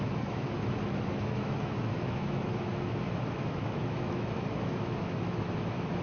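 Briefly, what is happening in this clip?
Steady hum and hiss of an MTR M-Train standing at an underground station platform, its ventilation and auxiliary equipment running, with faint steady tones coming and going under the noise.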